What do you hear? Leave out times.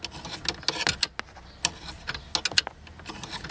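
Steel combination spanner clinking and scraping on bolt heads and a metal mounting bracket: a run of irregular sharp metallic clicks.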